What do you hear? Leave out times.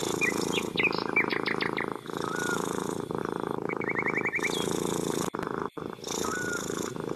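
A domestic cat purring steadily and closely.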